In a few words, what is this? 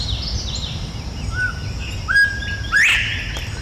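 quail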